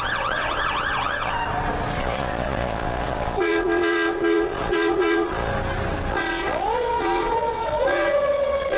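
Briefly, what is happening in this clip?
Fire engine sirens.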